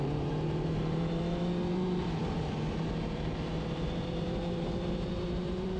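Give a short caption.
Sport motorcycle engine under way.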